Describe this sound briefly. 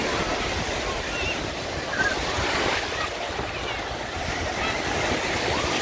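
Small sea waves breaking and washing up the sand in a steady, swelling rush, with faint voices of people on a crowded beach mixed in.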